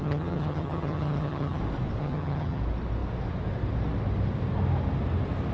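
Low, steady rumble of street traffic, swelling a little in the middle.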